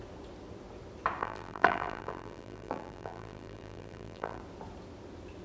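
Silicone spatula knocking and scraping against a glass mixing bowl while stirring a thick peanut sauce: a handful of light, irregular clinks, the loudest about two seconds in.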